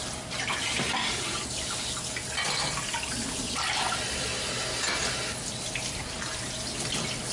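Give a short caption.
Kitchen tap running into a stainless steel sink while dishes are washed by hand, with repeated clinks and knocks of a ceramic bowl, plastic containers and a glass.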